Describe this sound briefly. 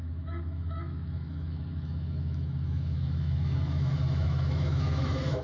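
Metra diesel locomotive approaching and passing close by.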